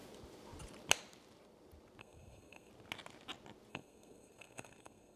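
Hard plastic clicking and tapping as 3D-printed model parts are handled and pressed into place: one sharp click about half a second in, then a cluster of lighter clicks a couple of seconds later.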